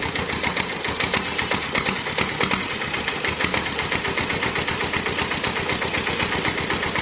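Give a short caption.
Lombardini 325 cc air-cooled diesel engine in a converted 1973 Royal Enfield Bullet, running at idle with a steady rapid diesel knock.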